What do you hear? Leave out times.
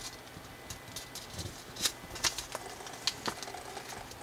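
A small sheet of origami colour paper being folded and creased by fingers: irregular crisp crinkles and clicks of the paper, in clusters with quieter spells between.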